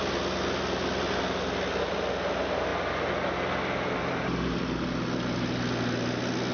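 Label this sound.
tractor engine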